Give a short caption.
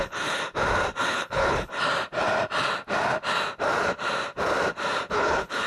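A person breathing fast and heavily, out of breath, with rapid, even breaths in and out like hyperventilating.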